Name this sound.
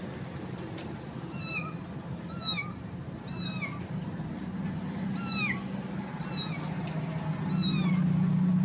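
kitten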